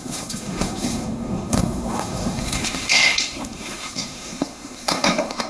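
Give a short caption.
Folding plastic storage bin being assembled: its panels and frame pressed and snapped into place, giving a string of sharp plastic clicks and knocks.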